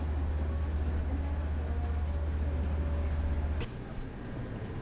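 Seafood-market background noise: a strong steady low hum with faint voices, the hum cutting off abruptly about four seconds in with a sharp knock.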